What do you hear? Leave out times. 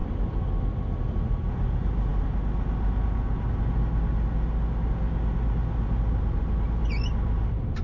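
Semi truck's diesel engine running steadily at low speed, heard from inside the cab, with some road noise as the truck rolls.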